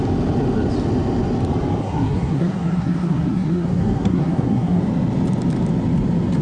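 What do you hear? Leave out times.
Steady engine and road noise of a car driving, heard from inside the cabin as a low rumble.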